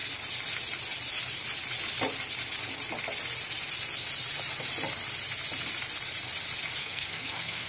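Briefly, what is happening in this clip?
Potatoes and fried onions sizzling in oil in a frying pan, with a steady hiss, stirred with a spatula that knocks against the pan a few times.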